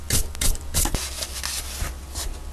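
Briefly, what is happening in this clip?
A soft oil pastel stick scratching across a black-painted MDF board.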